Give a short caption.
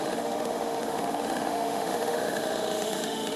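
Petrol chainsaw cutting through a felled tree trunk, running at high revs in the cut.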